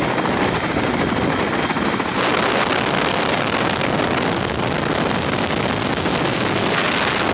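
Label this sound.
helicopter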